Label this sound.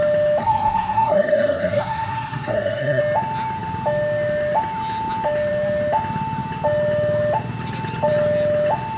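crossing alarm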